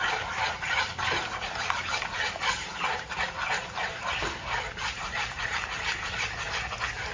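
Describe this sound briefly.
Beaten eggs sizzling and crackling in hot garlic oil in a nonstick wok while being stirred with wooden chopsticks.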